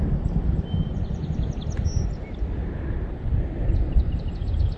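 Songbirds calling: two quick runs of short, high, rising chirps, with a few single whistled notes between, over a steady low rumble of wind on the microphone.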